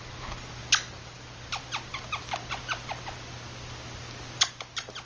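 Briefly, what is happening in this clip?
Sharp clicks and rattles as a kitten plays with a toy on a hard plastic base.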